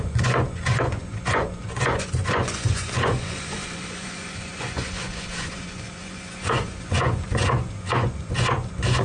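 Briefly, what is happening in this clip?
Kitchen knife cutting vegetables on a wooden cutting board: runs of quick strokes, with a few short pauses.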